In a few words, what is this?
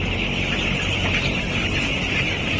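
chicks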